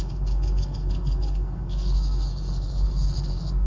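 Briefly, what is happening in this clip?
Willow charcoal scratching across sketchbook paper in quick short strokes.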